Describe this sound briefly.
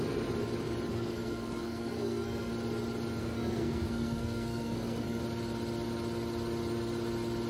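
Hydraulic scrap metal baler's power unit, its electric motors driving the hydraulic pumps, running with a steady hum.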